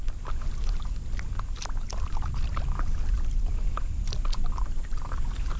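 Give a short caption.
Water splashing and trickling in small scattered bursts around a kayak on the water, over a steady low rumble.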